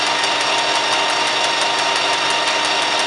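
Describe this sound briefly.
Two sharp clicks.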